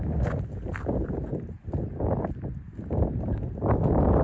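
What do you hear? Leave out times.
Wind buffeting the camera microphone in uneven gusts, with footsteps on pavement.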